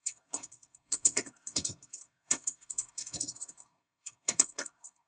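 Typing on a computer keyboard: a fast, irregular run of key clicks as a short line of text is typed, with a brief pause about three and a half seconds in before a last few keystrokes.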